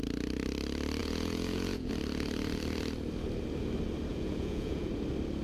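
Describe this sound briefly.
Yamaha Raptor 700R ATV's single-cylinder four-stroke engine running while riding.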